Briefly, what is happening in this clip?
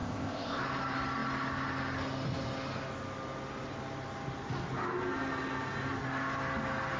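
Hitachi Seiki HS 500 horizontal machining center running: a steady low machine hum.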